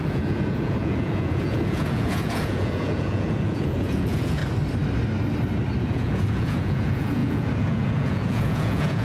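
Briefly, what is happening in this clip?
Double-stack intermodal freight train's container-laden well cars rolling past at close range: a steady rumble of steel wheels on rail, with scattered sharper clicks.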